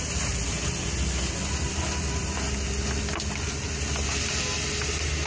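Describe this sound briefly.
Egg mixture sizzling on a large flat iron griddle, with water poured onto the hot iron and hissing, over a steady low rumble.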